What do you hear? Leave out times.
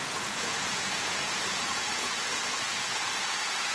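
HO-scale model railroad camera car rolling along the track.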